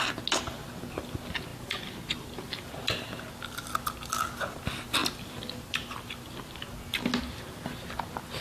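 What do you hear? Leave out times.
Crab and shrimp shells cracking and clicking as they are picked apart by hand, with chewing between.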